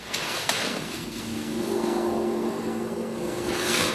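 A steady machine-like hum with a rushing noise that builds over the first couple of seconds, then holds level with a low drone.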